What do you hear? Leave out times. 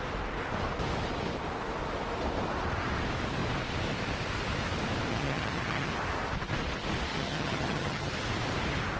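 Blackout Mini H quadcopter on a 4S battery in flight: its motors and propellers whine under heavy wind rush on the onboard camera's microphone.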